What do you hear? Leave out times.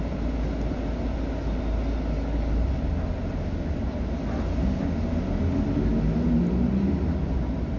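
VolksBus 17.230 OD city bus's diesel engine idling steadily.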